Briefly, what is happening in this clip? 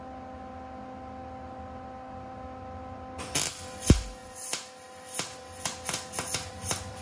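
A steady electrical hum.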